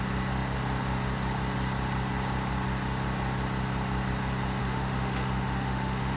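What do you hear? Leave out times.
An engine idling steadily, its even running note unchanged throughout.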